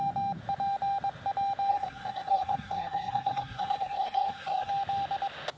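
A single steady beep-like tone, keyed on and off in long and short pulses like Morse code, heard through a radio receiver. It stops about five seconds in with a sharp click, as the transmission cuts off.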